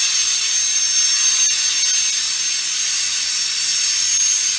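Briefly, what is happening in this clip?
Freight cars of a passing train, tank cars and gondolas, rolling by on steel wheels: a steady rolling hiss with a few faint, thin high tones over it.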